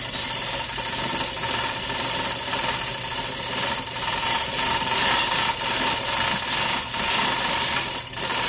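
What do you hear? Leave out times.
Manual chain hoist being hand-pulled to lift a heavy electric drive unit: the chain rattling through the hoist with a rapid, continuous ratcheting click.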